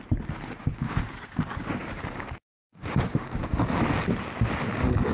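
Crumpled newspaper packing rustling and crinkling as gloved hands dig through it in a cardboard box, with many small crackles. The sound cuts out completely for a moment about two and a half seconds in.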